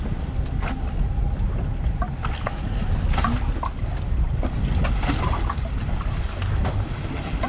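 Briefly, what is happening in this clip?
Wind buffeting the microphone and water slapping against the hull of a drifting boat, with scattered light clicks and knocks from fishing tackle being handled.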